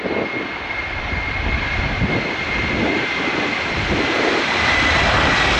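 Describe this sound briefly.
Airbus A330-200 twin-jet on its takeoff roll and liftoff at takeoff thrust.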